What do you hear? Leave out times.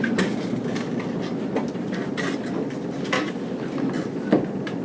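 Classroom room noise: a low steady murmur with scattered light clicks and taps, a few sharper ones standing out.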